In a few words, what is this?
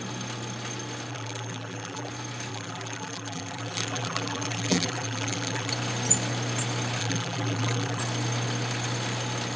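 lathe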